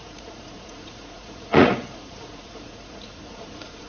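A single sharp clack of tableware on a dish or table about one and a half seconds in, over a faint steady room hum.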